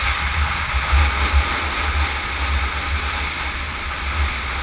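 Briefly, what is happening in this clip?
Wind rushing over a helmet-mounted camera's microphone while riding downhill at speed, a steady buffeting rumble with gusty low thumps and an even hiss.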